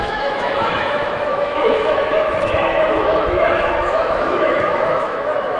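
Murmur of voices echoing in a gymnasium crowd during a free throw, with a basketball bounced on the hardwood court by the shooter.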